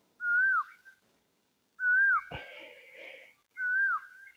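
A bird's short whistled call, repeated three times at even spacing of under two seconds; each faint note holds level and then drops in pitch at its end.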